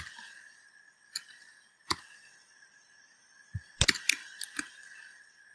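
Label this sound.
keyboard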